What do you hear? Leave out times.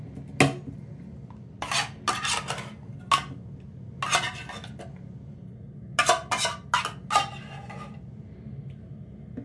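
A metal spoon clinking and scraping against stainless steel bowls and a pull-tab can as wet cat food is opened and spooned into three bowls: irregular sharp clinks and scrapes over a steady low hum.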